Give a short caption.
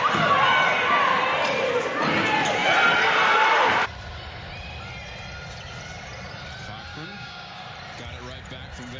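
Basketball game sound: loud voices shouting on court with a ball bouncing.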